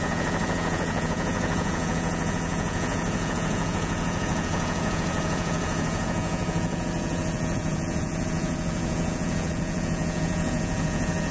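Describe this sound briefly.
Helicopter in flight, heard from on board with the doors off: a steady engine and rotor drone mixed with rushing air.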